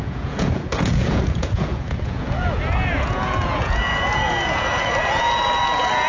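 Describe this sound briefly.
Large fireworks fireball display going off: a couple of sharp reports.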